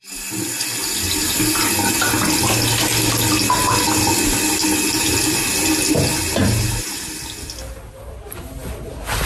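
Bathroom tap running into a sink, a steady splashing hiss that dies away about six and a half to seven and a half seconds in, leaving quieter handling sounds and a brief knock near the end.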